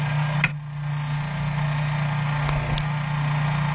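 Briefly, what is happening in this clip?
Pickup truck towing a loaded mower trailer: a steady engine drone with road and wind noise and a few sharp rattles and knocks from the trailer.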